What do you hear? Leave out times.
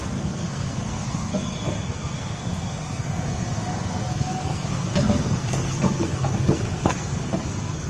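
A steady low rumble.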